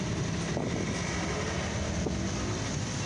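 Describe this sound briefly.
Mixed road traffic of motorcycles, cars and trucks driving across a railway level crossing, engines running as they pull away over the rails.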